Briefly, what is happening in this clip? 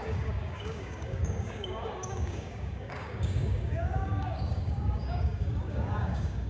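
Volleyball match in a reverberant gym: the ball bouncing on the floor and being struck, with indistinct players' and spectators' voices.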